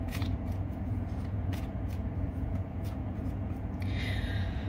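A deck of tarot cards being shuffled by hand: a few soft clicks of cards tapping and slipping against each other, then a longer, brighter rustle of cards sliding near the end.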